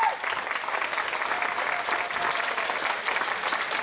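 People applauding steadily. A held steady tone cuts off a moment after the start.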